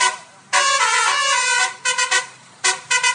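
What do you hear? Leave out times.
Simulated basuri multi-tone bus horn from a phone app, playing a tune note by note: quick short blasts mixed with longer held notes, with brief gaps between phrases.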